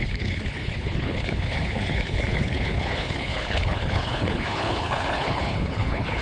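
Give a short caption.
Wind buffeting the microphone and a snow BMX's skis hissing and scraping over groomed snow on a fast downhill run, a loud continuous rush that swells and eases as the bike carves.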